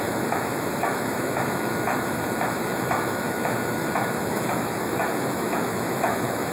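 Pendulum wall clock ticking faintly and steadily, about two ticks a second.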